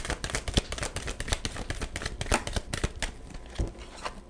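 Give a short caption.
Hands shuffling a deck of tarot cards.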